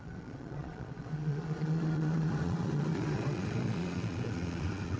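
Racing kart engine passing at speed, its pitched note swelling to a peak in the middle and then easing off.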